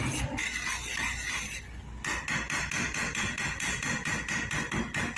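Metal spoon stirring a thick milk-and-cream sauce in an aluminium saucepan, scraping at first, then about two seconds in a steady run of ringing metallic clinks, about five or six a second, as the spoon beats against the side of the pot.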